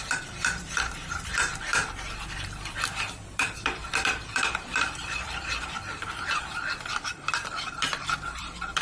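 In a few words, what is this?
spoon stirring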